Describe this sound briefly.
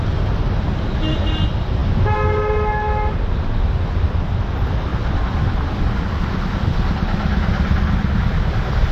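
Steady noise of a car driving through a flooded street, its tyres running through standing water amid traffic.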